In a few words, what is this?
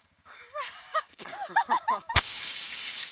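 ATV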